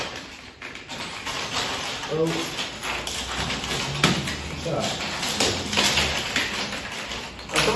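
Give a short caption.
Loose plastic Lego bricks clattering and clicking as several pairs of hands rummage through a pile of them on a table, a rapid, irregular patter of small taps.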